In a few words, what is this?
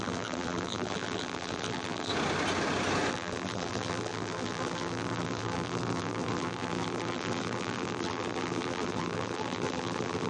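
tractor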